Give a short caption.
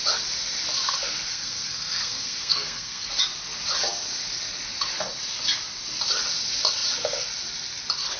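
Stir-frying: a spatula stirring and scraping seasoned fried pork and other ingredients in a hot pan.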